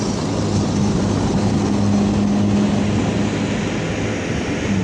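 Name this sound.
vehicle engine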